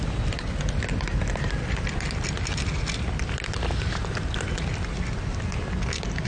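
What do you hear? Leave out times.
Several cats crunching dry kibble from a metal tray: many quick, irregular crunches and clicks, over a steady low rumble.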